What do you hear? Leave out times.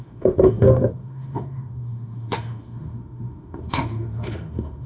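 Kitchen dishes and utensils being handled.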